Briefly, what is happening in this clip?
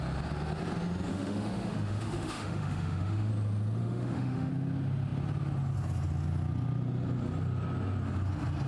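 Scania R620 truck's V8 diesel running through a straight-pipe exhaust as the truck drives past and pulls away, its deep note rising and falling as it revs through the gears.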